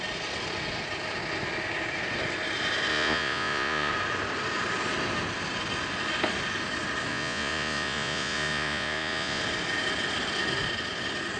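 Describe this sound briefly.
Steady wind rumble and hiss on the camera's microphone, with a few sharp knocks.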